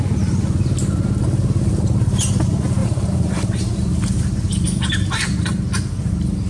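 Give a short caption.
A steady low engine hum, like a motor idling, with scattered short clicks and rustles over it.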